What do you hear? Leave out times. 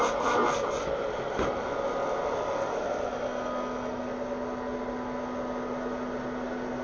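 Wear-Ever Popcorn Pumper hot-air popper running steadily, its fan and heater blowing air up through coffee beans roasting in a tin can, in the stage before first crack.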